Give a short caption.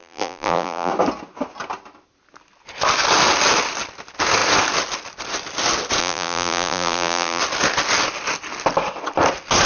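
Cardboard box flaps and plastic packaging being handled, rustling and crinkling in several stretches with pauses between them, with a few sharp knocks.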